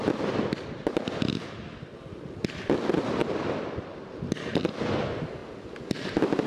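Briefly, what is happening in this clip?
Aerial fireworks display: many shells bursting in rapid succession.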